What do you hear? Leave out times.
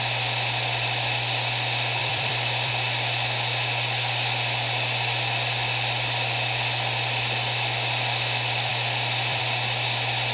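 Maxtor MaXLine Plus II 250GB 7200 RPM hard drive spinning at full speed.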